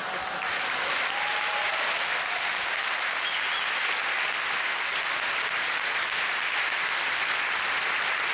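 A large theatre audience applauding steadily in response to a joke.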